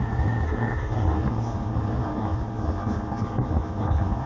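E531 series electric multiple unit running along the line, a steady rumble of wheels on rail. A faint steady whine fades out in the first second. One sharp knock sounds about three and a half seconds in.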